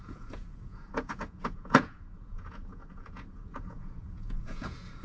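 Hand tools clicking and clinking: a socket being tried on a small bolt and swapped out. The clicks come at irregular intervals, with the loudest sharp clink about two seconds in.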